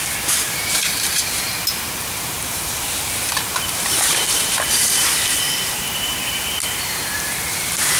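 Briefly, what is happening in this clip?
Dry tinder being broken up and worked in the hands: scattered sharp snaps and crackles.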